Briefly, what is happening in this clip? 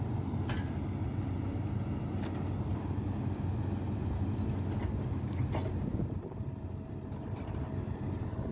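A vehicle engine running steadily at an even speed, a low hum, with scattered clicks and rattles over it.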